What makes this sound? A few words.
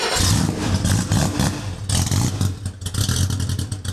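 car engine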